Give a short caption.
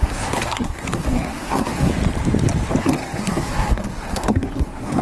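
Wind buffeting the microphone, with scattered crackles and knocks as the folded hull sheet of a folding hard-shell kayak is unrolled and handled.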